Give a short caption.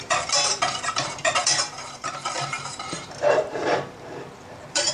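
Wire whisk stirring melting butter in a stainless steel saucepan, its wires clinking and scraping against the pan in irregular strokes.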